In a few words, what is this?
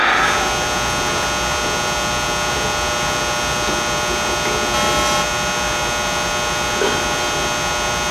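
wrench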